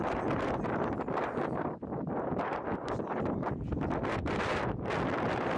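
Strong, gusty storm wind buffeting a phone's microphone, a loud rumbling rush that swells and dips, with many short sharp taps through it.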